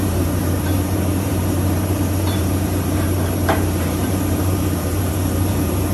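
Steady hum and hiss of a Blackstone four-burner propane griddle's burners running on high during seasoning, with a faint click about three and a half seconds in.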